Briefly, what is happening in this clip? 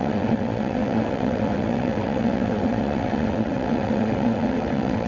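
Steady drone of a refuelling tanker aircraft in flight, heard from inside the boom operator's compartment: engine and airflow rumble with a low steady hum.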